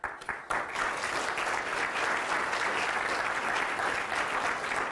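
Audience applauding: a few scattered claps at first, thickening about a second in into steady, dense applause.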